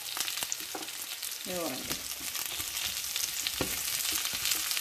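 Chopped onions and bell peppers sizzling in hot oil in a frying pan, stirred with a wooden spatula that scrapes and taps against the pan now and then.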